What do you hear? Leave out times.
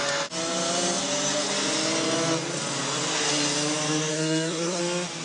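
Small mini motorcycle engines running, holding steady at idle and revving up and down.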